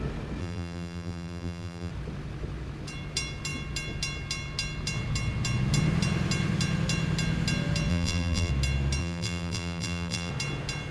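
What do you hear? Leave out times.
Passenger coaches rolling past on the rails with a low rumble and the clickety-clack of wheels over rail joints.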